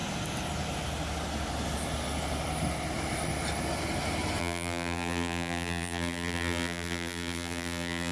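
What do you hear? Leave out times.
Caterpillar motor grader's diesel engine running steadily under load while its blade spreads laterite fill.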